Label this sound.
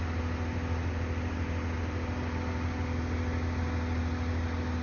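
truck engine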